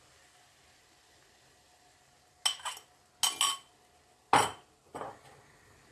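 Glass bowl and metal cutlery clinking against each other: several sharp clinks in a cluster over about two and a half seconds, starting near three seconds in, the loudest about halfway through.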